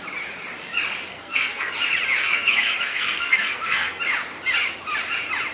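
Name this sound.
bird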